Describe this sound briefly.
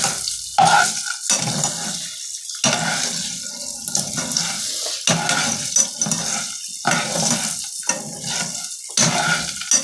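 Metal spatula stirring and scraping popcorn kernels in hot ghee in a saucepan.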